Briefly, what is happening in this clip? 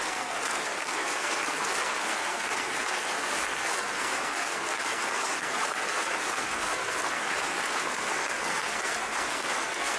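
Applause from a group of people.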